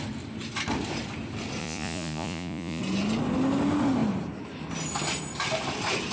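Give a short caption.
Mack side-loader garbage truck approaching and pulling up to the curb, its engine getting louder as it nears.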